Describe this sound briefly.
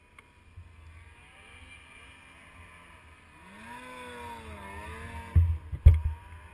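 Snowmobile engines running, the revs rising and falling several times as the sleds turn in deep snow.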